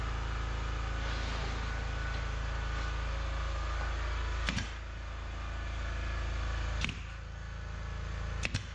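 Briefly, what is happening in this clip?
Pneumatic brad nailer firing nails into wooden trim.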